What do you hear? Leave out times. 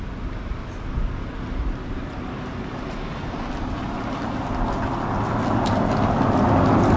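A car driving slowly past close by on a cobbled street.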